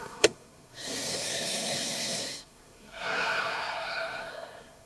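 A sharp metallic click as the hinged lid of an aluminium Bialetti moka pot snaps shut, followed by two breathy hisses of about a second and a half each, the second fading away.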